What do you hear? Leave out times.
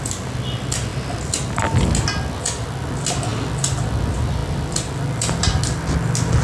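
Yardlong beans being cut into small pieces with a small knife held against the thumb.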